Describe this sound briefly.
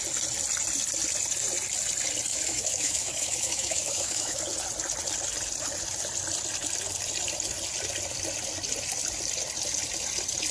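Water steadily trickling and splashing down a small artificial rock waterfall into a pond.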